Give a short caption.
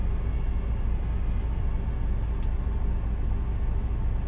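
DAF CF 450 truck's diesel engine heard from inside the cab, idling steadily.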